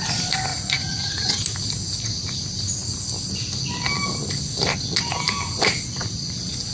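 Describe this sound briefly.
A cat crunching dry kibble: a few sharp crunches.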